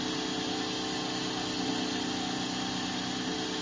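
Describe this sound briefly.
Steady motor hum with several held tones from a 3D printer as its extruder feeds filament through the hot end.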